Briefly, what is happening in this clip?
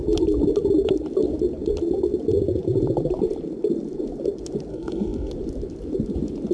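Muffled underwater sound picked up inside a waterproof camera housing: a continuous low gurgling rumble with a few sharp clicks scattered through it, with a diver digging by hand in the seabed sand.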